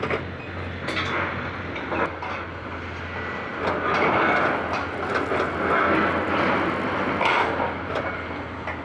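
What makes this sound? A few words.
machinery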